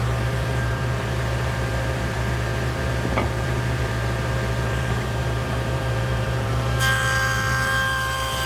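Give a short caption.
Electric power saw running with a steady motor hum, cutting a dado into a wooden framing piece. The blade bites into the wood in four louder, hissing passes over the hum.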